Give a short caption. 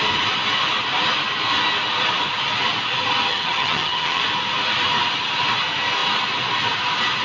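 Vertical band sawmill running and ripping timber: a loud, steady hiss of the blade cutting through the wood.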